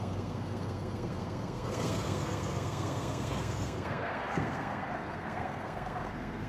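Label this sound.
SUV engine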